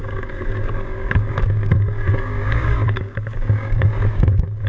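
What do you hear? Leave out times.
Yamaha DT175 two-stroke dirt bike engine running under way, its revs rising and falling repeatedly as the rider opens and closes the throttle, over a steady low rumble.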